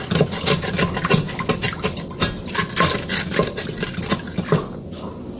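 Wooden spatula stirring beef broth and scraping the bottom of a stainless steel Instant Pot inner pot, loosening the browned bits: deglazing. It makes a run of irregular scrapes and clicks that eases off near the end.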